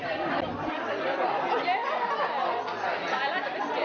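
Many voices talking over one another: busy restaurant chatter in a large room, with a couple of sharp clicks near the end.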